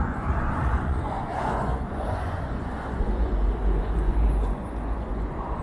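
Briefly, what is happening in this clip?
Outdoor city street ambience: steady noise of car traffic on the road beside the embankment.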